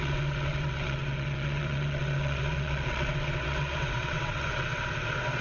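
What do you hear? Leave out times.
Biplane's piston engine and propeller running steadily in flight, with wind rushing hard over the wing-mounted microphone.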